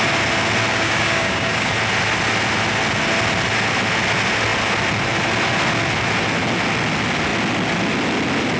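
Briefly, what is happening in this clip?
Microlight trike in steady flight: its engine and pusher propeller running at a constant setting, mixed with the rush of air past the airframe.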